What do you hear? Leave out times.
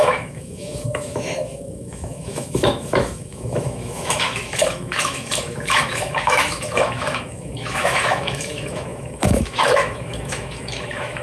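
A hand swishing and splashing through a sink full of soapy water.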